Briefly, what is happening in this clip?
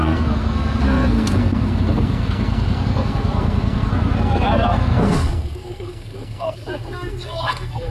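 Off-road 4x4 engines running under load as the vehicles crawl down a steep dirt slope.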